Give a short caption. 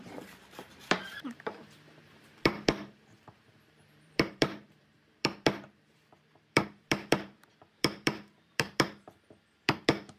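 Hammer blows on wood.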